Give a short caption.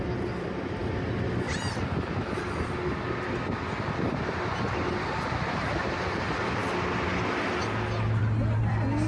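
Outdoor background noise with faint, indistinct voices of people nearby.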